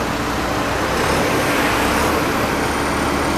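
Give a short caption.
City street traffic.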